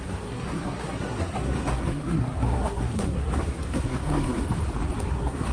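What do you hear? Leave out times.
Moving passenger train, heard from an open coach window.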